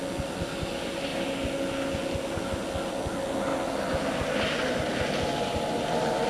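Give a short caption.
Snowmobile engine approaching with a steady whine that grows gradually louder.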